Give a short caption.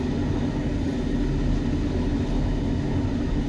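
A train running steadily, heard from the driver's cab: a continuous rumble and hum of the running gear.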